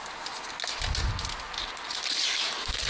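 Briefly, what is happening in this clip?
Light taps and handling of a new MacBook Pro and its box.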